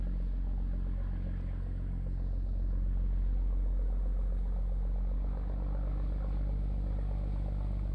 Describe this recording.
Fishing boats, Traveling through, Sony PCM D50 + Soundman OKM II